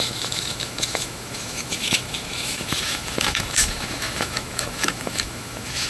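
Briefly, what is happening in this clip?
Scrapbook paper being handled, with rustling and tearing in short spells and a few sharp taps.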